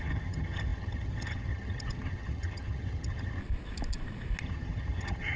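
Footsteps of a person walking on a dry pine-needle forest floor, about two steps a second, with light wind noise on the microphone. One sharp click about four and a half seconds in.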